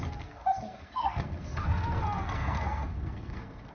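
Low rumble of a child's Nerf ride-on toy car driving across a hardwood floor, fading near the end, with a few short high voice-like sounds over it.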